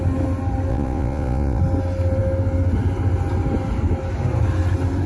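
XCMG XE215C crawler excavator's diesel engine and hydraulics running steadily under load as it digs and lifts a bucket of wet mud: a constant low rumble with a steady whine over it.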